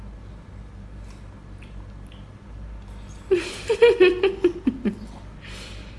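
A toddler fussing with a quick run of short, choppy whimpers about halfway through, then a rising whine near the end as he starts to cry at the sour taste of a blueberry.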